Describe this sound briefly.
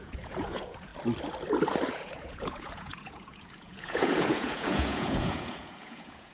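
River water splashing, sloshing and gurgling around a camera held at the surface and dipped under it, in irregular surges with muffled stretches, with a dog swimming close by.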